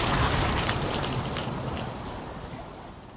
Court-St.-Étienne, Belgique - By bike in the dead leaves
Driving by bike in the dead leaves. This recording was very complicate to do, because it was sliding and I had to be careful with cars, wind and also, not to fall !